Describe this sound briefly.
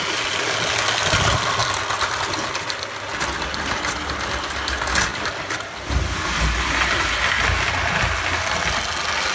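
Prewar Lionel O gauge toy train, a steam locomotive pulling small tinplate passenger cars, running on three-rail tinplate track: a steady rumble and clatter of wheels and electric motor that swells and eases as the train moves along the layout.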